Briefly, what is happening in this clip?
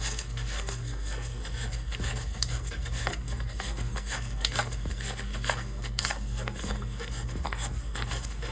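Paper dollar bills rustling and flicking as they are counted off one by one by hand, many quick crisp paper sounds, over a steady low hum.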